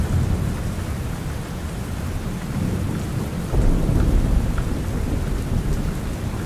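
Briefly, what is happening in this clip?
Steady rain with rolls of thunder.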